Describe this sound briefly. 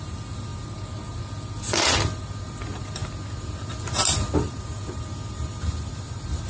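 Loose plastic Lego bricks clacking and shifting under the feet of a four-legged servo-driven walking robot as it steps across the pile.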